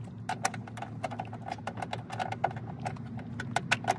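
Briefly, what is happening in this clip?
Scattered sharp plastic clicks and knocks from the Lexus RX330's engine-bay fuse box housing being handled and clipped into place by hand.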